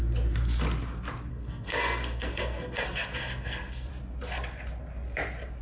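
Knife chopping a catfish into large pieces on a cutting board: a run of knocks and clicks, the loudest a sharp strike about one and a half seconds in, over a steady low hum.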